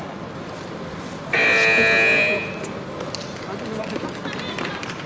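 Competition scoreboard buzzer sounding once, a steady pitched tone lasting about a second: the signal that the taekwondo bout's time has run out.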